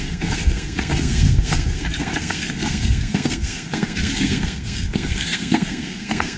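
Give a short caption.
Footsteps crunching on packed snow as someone walks along a snowy street.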